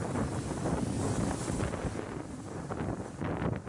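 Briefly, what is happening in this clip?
Wind buffeting the microphone over the running noise of a moving steam-hauled train, with irregular rumbling pulses from SR West Country class locomotive 34027 Taw Valley and its coaches.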